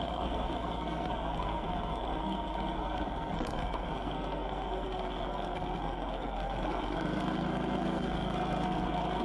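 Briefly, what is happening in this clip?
Vehicle engine running steadily while on the road.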